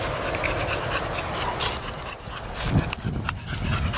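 A cattle-dog-type herding dog panting close to the microphone, with a few low rumbles around the middle.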